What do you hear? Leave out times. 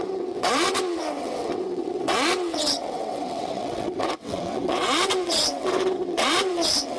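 Sport motorcycle engine revved hard against the rev limiter.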